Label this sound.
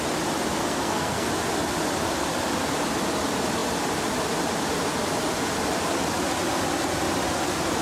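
weir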